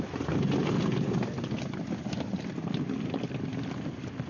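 Wind buffeting the microphone on an open boat, with a stronger gust about half a second in and scattered knocks and clatter of gear on the boat.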